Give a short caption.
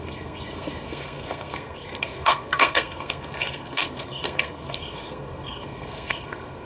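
Packing tape being handled and pulled from its roll.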